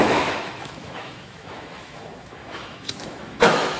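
Car door shut with a slam just after the start, followed near the end by a second, similar slam-like thud with a faint click just before it.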